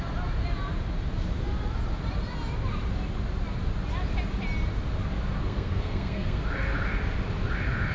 仁慈公園, Da'an District - in the Park
in the Park, Traffic noise